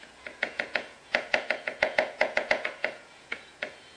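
Food being chopped: a run of sharp, short knocks, quickest through the middle at about six a second.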